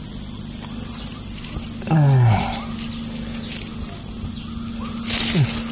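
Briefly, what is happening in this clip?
Insects trilling steadily in a high, thin tone.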